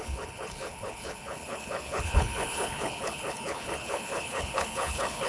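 Lionel Mickey Mouse battery-powered toy train running along its plastic track, making a rapid, even clatter of about six or seven beats a second, with a couple of low knocks as it jolts over the track.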